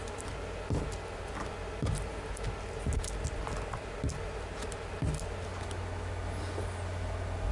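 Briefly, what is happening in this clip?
Fingers pressing, folding and poking slime, giving sharp sticky pops and clicks.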